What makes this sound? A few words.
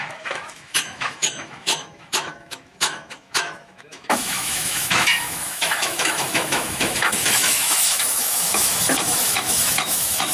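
gas torch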